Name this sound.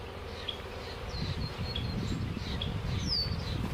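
bees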